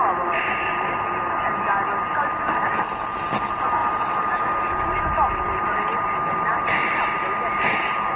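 Long-distance mediumwave AM reception of All India Radio on 1566 kHz from more than 6000 km away. Faint, unintelligible speech is buried in steady static and hiss, with a constant high whistle running through it. The sound is narrow and muffled, the sign of a weak skywave signal at the edge of reception.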